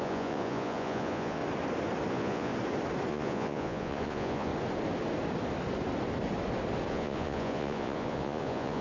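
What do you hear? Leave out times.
Ocean surf on a beach: a steady rush of breaking and washing waves.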